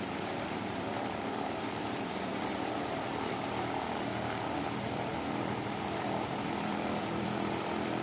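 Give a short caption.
Douglas DC-3 Dakota's Pratt & Whitney R-1830 Twin Wasp 14-cylinder radial engines running steadily on a ground run, getting slightly louder through the stretch.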